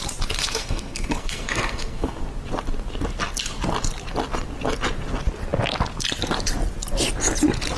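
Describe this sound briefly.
Shells of boiled eggs being cracked and peeled by hand, a steady run of small crackling clicks, mixed with biting and chewing.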